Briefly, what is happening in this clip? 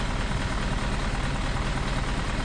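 Isuzu Erga Mio bus's 4HK1 four-cylinder turbo-diesel idling steadily, its pitch and level unchanging.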